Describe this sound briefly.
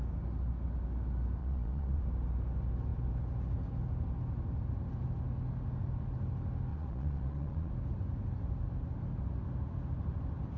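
Scania N230UD OmniCity double-decker's five-cylinder diesel engine heard from inside the passenger cabin, pulling as the bus drives along.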